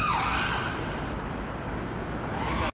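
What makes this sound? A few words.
siren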